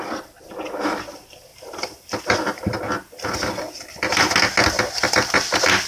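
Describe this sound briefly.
A latex-coated fabric gardening glove with plastic claws being pulled onto a hand: irregular rubbing and rustling.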